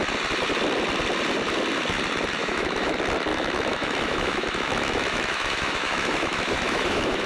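De Havilland Gipsy Major four-cylinder inverted inline engine of a Tiger Moth biplane running steadily at climb power just after take-off, its propeller and the slipstream rushing past the open cockpit.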